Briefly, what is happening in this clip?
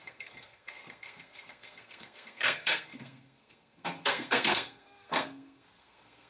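Industrial straight-stitch sewing machine stitching through layered fabric, with a steady motor whine and a fast even run of stitches. It makes a brief first burst.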